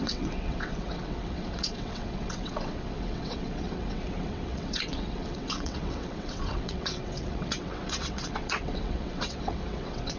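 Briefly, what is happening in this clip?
Close-up chewing and eating noises: wet mouth clicks and smacks while chewing braised pork humba and rice, with a few sharper clicks now and then over a faint low hum.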